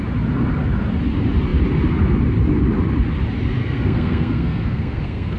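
Steady low rumble of outdoor background noise, with no distinct single event.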